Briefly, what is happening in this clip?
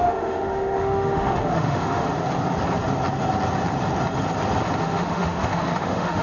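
Hankai Tramway type 351 tram running, heard from on board: the whine of its nose-suspended traction motors and gears over wheel and rail noise.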